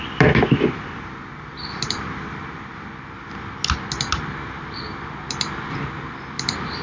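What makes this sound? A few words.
mouse click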